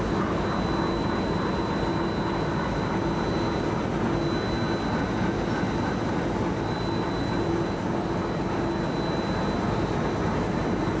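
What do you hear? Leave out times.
Six-colour central-impression flexographic printing press running with film feeding through it: a steady mechanical running noise with a low hum and a thin, high, steady whine.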